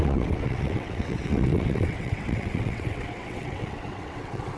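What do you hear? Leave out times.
Refuse truck's diesel engine running while stopped at the waste containers.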